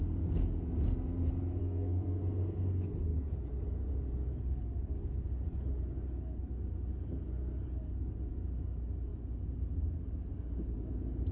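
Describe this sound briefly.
Steady low rumble of a moving car, heard from inside the cabin: road and engine noise.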